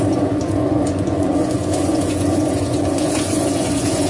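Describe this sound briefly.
Kitchen chimney (range hood) extractor fan running loud with a steady hum, over fish sizzling in oil in a steel wok; the sizzling hiss swells and eases from time to time.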